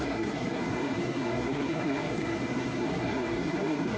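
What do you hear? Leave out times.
Steady background hum and hiss with a faint, thin high whine, unchanging throughout; no distinct event stands out.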